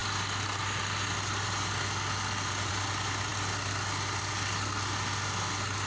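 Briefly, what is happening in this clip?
Belt-driven stone-polishing spindle running steadily with a constant motor hum, a turquoise stone held against its polishing wheel for the finishing polish.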